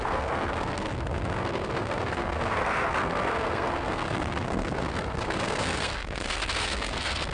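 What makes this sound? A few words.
wind noise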